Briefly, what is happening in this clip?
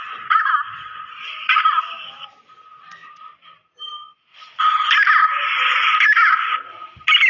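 Female grey francolin calling.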